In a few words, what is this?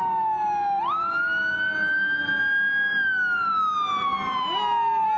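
fire engine siren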